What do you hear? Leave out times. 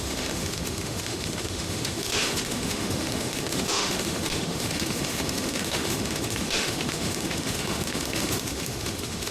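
Crackling fire.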